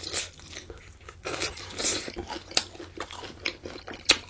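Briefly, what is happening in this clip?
Close-up eating sounds: irregular bites and chewing of octopus and prawns, with crunchy, wet mouth noises coming in short clusters.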